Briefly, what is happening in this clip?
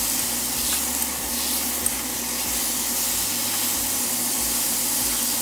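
Thin-sliced beef and garlic sizzling steadily in a wok over a high flame as they are stirred, with a few light clicks.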